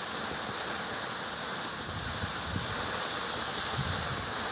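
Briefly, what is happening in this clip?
Heavy rain pouring steadily onto wet pavement, an even hiss with no break.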